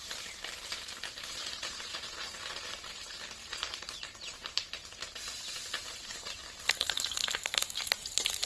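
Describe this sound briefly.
Fish roe batter sizzling and crackling as it fries in hot oil in an aluminium kadai.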